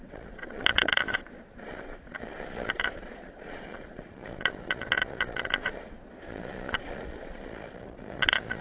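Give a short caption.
Skis sliding and scraping over tracked, lumpy off-piste snow: a continuous rushing hiss with repeated clusters of sharp clicks and rattles as the skis clatter over the bumps.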